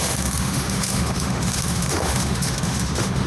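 Clear plastic sleeve around a diamond-painting canvas crinkling and rustling as it is handled, with a couple of sharper crackles, over a steady low hum.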